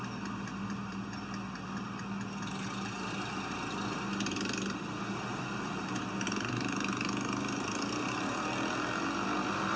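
Motorcycle and scooter engines idling in traffic, rising in pitch near the end as they rev up, then cutting off suddenly.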